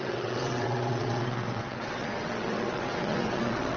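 Steady low hum of running machinery, an even drone with a faint airy hiss and no sudden sounds.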